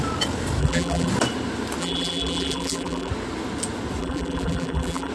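Scattered light clicks and taps of small plastic parts and screws being handled as an air cooler's swing motor is worked free of its mount, over a steady low background hum.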